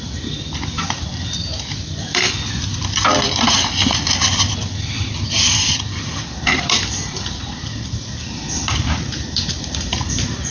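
Clinks and knocks of dishes and serving utensils as food is plated, with one sharp knock about two and a half seconds in, a short rattle just after, and another sharp knock near seven seconds.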